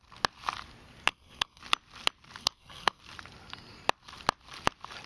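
A hard, dark crusty lump being struck repeatedly and broken apart on newspaper over concrete: a string of sharp knocks, about two a second, with a short pause midway. The lump gave a loud metal-detector signal, and this is it being broken open to find the metal inside.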